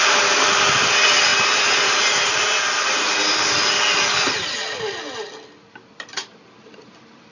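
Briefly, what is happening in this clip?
Table saw ripping pine boards: the motor runs with a steady whine under the noise of the blade cutting through the wood.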